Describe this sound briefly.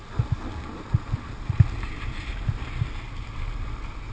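Wind and ride noise on a helmet-mounted GoPro Hero2 while snowboarding slowly downhill: a low rumble with irregular thumps as the board runs over tracked, groomed snow.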